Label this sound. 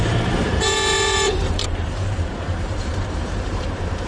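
vehicle horn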